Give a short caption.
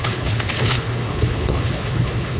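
Glossy planner sticker sheets rustling and clicking as they are handled and squared into a stack on the table, a handful of short crinkly clicks over a steady low hum.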